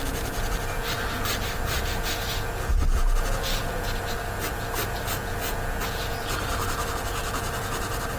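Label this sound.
pencil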